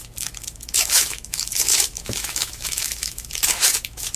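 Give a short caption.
Foil wrappers of 2019 Bowman baseball hobby packs being torn open and crinkled by hand, in irregular crackly bursts.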